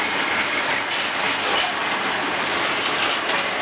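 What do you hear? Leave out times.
Gravel-laden freight train of open-top gondola wagons rolling past close by: steady heavy rumble and clatter of wheels over the rail joints.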